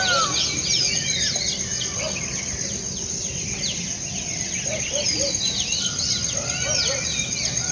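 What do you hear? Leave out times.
Many birds chirping and calling in quick, overlapping short notes over a steady high-pitched insect drone.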